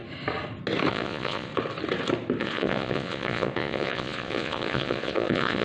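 A utensil beating a loose batter in a plastic bowl, knocking against the bowl in a fast, irregular run of clicks and wet knocks.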